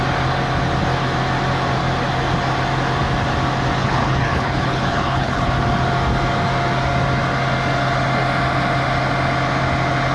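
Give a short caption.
Truck-mounted borewell drilling rig running steadily while drilling: a constant diesel engine drone with a steady high whine over it.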